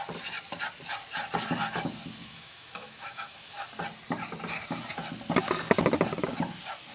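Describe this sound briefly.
Minced garlic and chili sizzling and crackling in hot fat in a nonstick frying pan while chopsticks stir them.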